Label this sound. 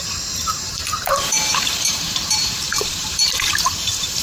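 water splashing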